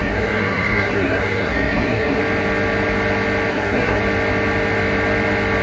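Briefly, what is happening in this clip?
Fieldpiece MR45 refrigerant recovery machine running: a steady motor-and-compressor hum with several pitched tones.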